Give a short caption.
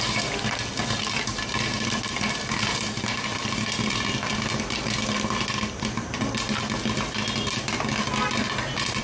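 Popcorn kernels popping in hot oil inside a lidded pot: a fast, dense run of sharp pops over a steady sizzle, at the height of popping.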